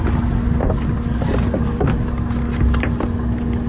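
Steady motor hum from a boat sitting still, with wind rumble on the microphone. A few sharp knocks break through, the loudest about one and a half seconds in.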